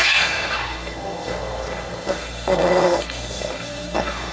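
16-day-old bloodhound puppies whimpering in their sleep: a loud squeal as it opens, then a short whine about three seconds in and a fainter one soon after.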